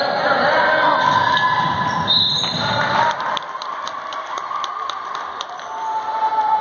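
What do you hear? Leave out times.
Girls' basketball game in a gym: crowd and player voices over the play.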